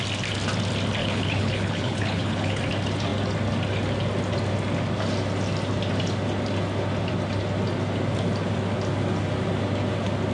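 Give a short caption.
Snakehead fillets shallow-frying in hot oil in a non-stick pan: a steady sizzle with crackles.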